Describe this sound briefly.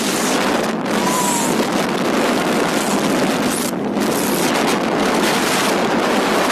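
Wind rushing over the microphone of a phone held out of a moving car, with the hiss of road traffic.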